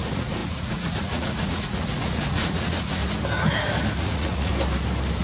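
Soft pastel stick scratching across black pastel paper in quick short strokes, several a second, stopping about four and a half seconds in.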